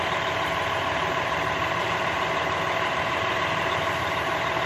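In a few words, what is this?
fire truck engine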